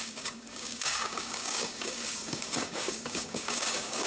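Glued cardboard box flaps being prised open by hand: cardboard crackling and scraping, with a few sharp snaps.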